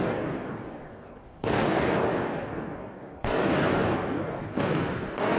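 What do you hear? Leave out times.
Consumer firework battery firing a run of about twenty shots.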